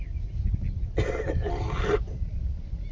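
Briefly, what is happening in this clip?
Wind rumbling on the microphone throughout.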